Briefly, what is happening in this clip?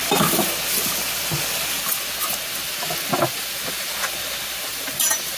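Scattered light taps and clicks as garlic cloves and a chef's knife are set down and handled on a wooden cutting board, over a faint steady sizzle from a pan of tomatoes frying on the hob.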